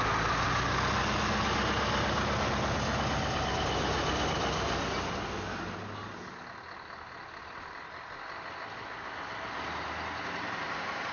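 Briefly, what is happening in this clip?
Scania T-series bonneted trucks' diesel engines running loudly as the trucks drive past, one loud pass that stops abruptly.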